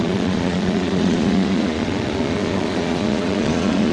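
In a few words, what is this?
tractor engine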